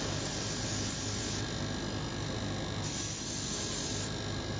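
Airbrush spraying paint in two hissing bursts of about a second and a half each, with a pause of about a second and a half between; a low steady hum runs underneath.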